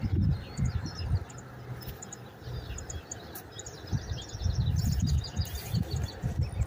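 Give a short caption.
Wind buffeting the microphone in gusts, with small birds chirping in quick, repeated short notes throughout.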